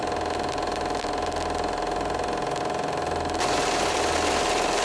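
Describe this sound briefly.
A steady mechanical running sound: a machine-like clatter over a humming tone.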